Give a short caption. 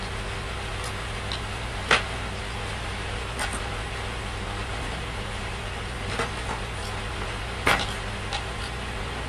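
Light handling noises from twisting a copper wire splice and wrapping it in electrical insulating tape, with a few short sharp clicks.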